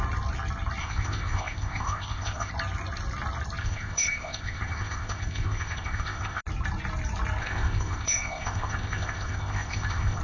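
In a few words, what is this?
water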